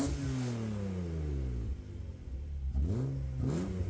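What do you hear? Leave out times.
BMW Z3 M Coupe's S52 3.2-litre straight-six starts and settles into a steady idle through Eisenmann Race axle-back mufflers on the stock headers and midsection.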